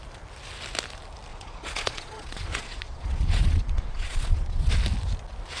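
Footsteps through dry leaf litter, with scattered short crackles and crunches. A low rumble on the microphone comes in about halfway through and is the loudest part.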